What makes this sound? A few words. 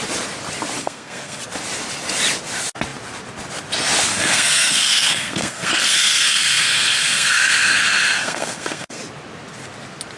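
sleeping pad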